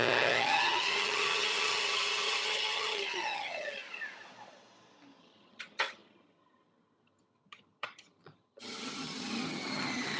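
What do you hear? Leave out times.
A few knocks.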